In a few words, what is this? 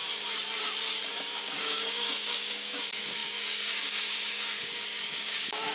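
angle grinder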